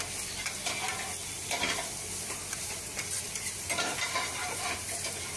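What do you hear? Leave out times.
A metal spatula scrapes and clanks against a large flat iron tawa as rice is tossed and chopped on it. The clanks are sharp and irregular, over a steady sizzle and a low hum.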